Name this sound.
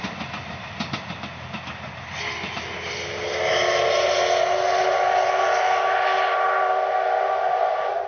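steam locomotive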